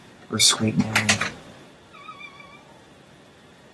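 A woman's voice says a couple of words with a few sharp clicks at their end, then a faint, short, wavering high-pitched squeak sounds about two seconds in.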